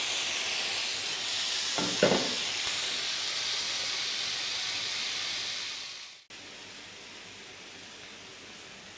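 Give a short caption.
Chicken kebabs and vegetables landing on a hot cast-iron sizzler plate, giving a loud steaming hiss.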